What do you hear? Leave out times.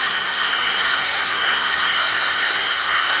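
Yamaha Axis 90 scooter's two-stroke single-cylinder engine running at a steady cruise while riding, mixed with wind rushing over the microphone.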